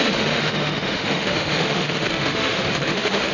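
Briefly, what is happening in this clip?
Motorcycle engine running at road speed, recorded from a camera mounted on the bike, under a heavy rush of wind and road noise.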